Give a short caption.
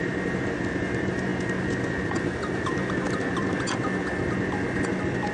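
Scissors snipping artificial grass fibres.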